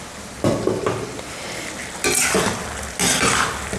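Mutton liver pieces stirred with a steel spatula in a stainless steel kadai: several scraping strokes against the pan from about half a second in, over a steady sizzle of the liver simmering in its own released juices.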